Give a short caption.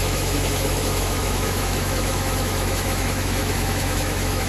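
A motor running steadily at an even speed, a constant low drone with no change in pitch.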